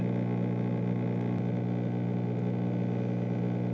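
A steady mechanical hum made of several held tones, with no change in pitch or level.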